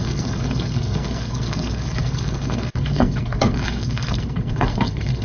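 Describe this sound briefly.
Thick tomato curry simmering and bubbling in a pot on the stove, with a steady low hiss.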